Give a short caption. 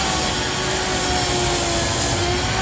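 Worx electric lawn dethatcher running as it is pushed across a short-mown lawn: a steady electric-motor whine with the rasp of the spinning tines, its pitch dipping and recovering slightly as the load changes.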